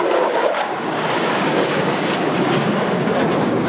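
A Thunderbirds F-16 Fighting Falcon's jet engine, a loud steady roar as the jet flies a demonstration pass overhead.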